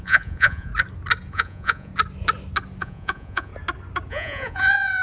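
High-pitched cackling laughter: a long, even run of short 'ha's, about three a second, ending in a drawn-out squeal that falls slightly in pitch.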